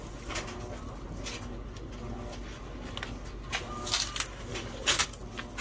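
Cardboard-framed pleated furnace filter being handled and shifted against the furnace cabinet: scattered short scrapes and clicks, with the loudest rustles around four and five seconds in, over a steady low hum.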